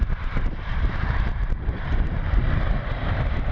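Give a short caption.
Jet engines of an Airbus A320-family airliner running at high power as it rolls down the runway.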